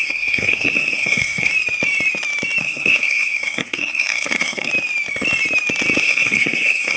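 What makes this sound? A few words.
firework cake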